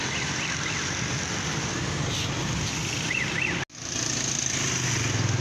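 Busy street traffic: cars, motorcycles and auto-rickshaws passing on a wide city road, a steady wash of engine and tyre noise. It cuts out briefly about three and a half seconds in, then a steady low engine hum rises out of the noise.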